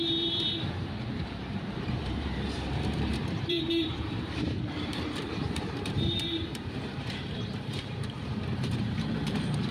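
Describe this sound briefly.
Busy city street traffic heard while riding in a rickshaw: steady engine and road noise with vehicle horns tooting several times.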